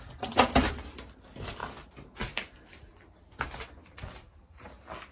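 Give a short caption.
Footsteps and irregular knocks and scrapes on a floor littered with debris and broken plaster.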